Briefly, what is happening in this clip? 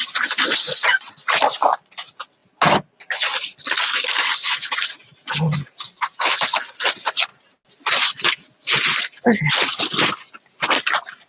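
Repeated bursts of rustling and scraping from materials being handled by hand, with a few sharp clicks between them.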